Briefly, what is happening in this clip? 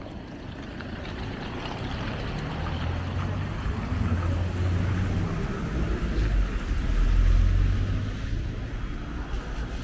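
Street traffic on a wet road.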